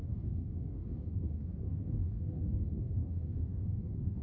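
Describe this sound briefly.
Cabin noise inside an Airbus A320-232 on approach with flaps down: a steady low rumble of airflow and its IAE V2500 engines, with a few faint steady whines on top.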